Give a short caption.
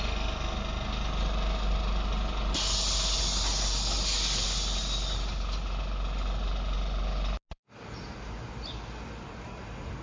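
LAZ A183 city bus running with a steady low engine rumble.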